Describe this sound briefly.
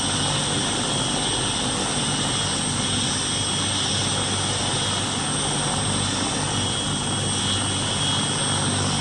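MBB Bo 105 helicopter running on the ground with its rotors turning: the steady whine of its twin Allison 250-C20B turboshaft engines over the beat of the main and tail rotors.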